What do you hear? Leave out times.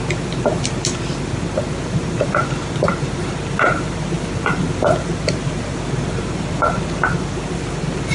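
Banana cake batter being poured and scraped out of a stainless steel saucepan into a paper-lined baking tin: scattered soft taps and light metallic clinks, a few of them ringing briefly.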